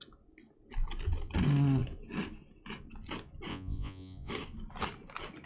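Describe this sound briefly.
Plastic crisp packet crinkling and crackling in the hands, a quick irregular run of sharp crackles.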